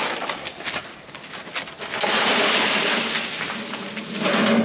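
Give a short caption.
A loaded metal wheelbarrow clattering and knocking as it is pushed over a gravel path, with footsteps on gravel.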